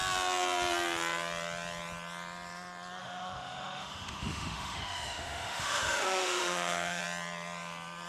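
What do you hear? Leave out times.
Control-line model airplane's motor and propeller running steadily at high revs, the pitch and loudness rising and falling again and again as the plane circles the pilot.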